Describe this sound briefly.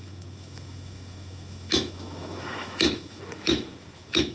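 Leather stamping tool struck with a 20-ounce maul: a quiet pause.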